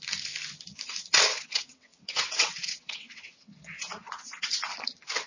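Hands rustling through a stack of 2017-18 Upper Deck SP Authentic hockey cards and a crinkling pack wrapper, in short irregular bursts of rustling with the loudest one about one and a half seconds in.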